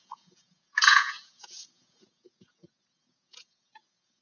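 Metal tools and wheel-end parts being handled on a workbench. A sharp click at the start, then about a second and a half in a brief, loud scraping clatter, followed by a light clink and a faint tap near the end.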